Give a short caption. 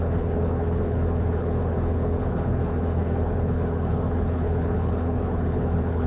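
Grumman AA-5 single-engine piston aircraft's engine and propeller droning steadily at constant cruise power.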